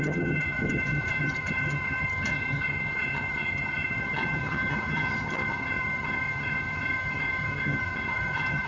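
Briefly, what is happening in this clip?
Grade-crossing warning bell ringing steadily.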